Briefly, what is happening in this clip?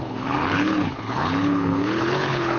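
Competition off-road buggy's engine under load on a steep loose-gravel hill climb.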